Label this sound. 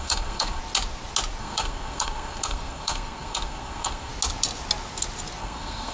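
knife batoning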